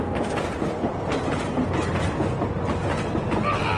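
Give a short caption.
Toy battery-powered steam locomotive running along plastic track, with a steady motor rumble and irregular clicking and rattling of the wheels over the track.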